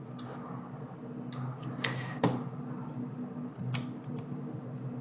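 A handful of scattered, faint computer mouse and keyboard clicks, one of them a press of the A key about four seconds in, over a faint steady low hum.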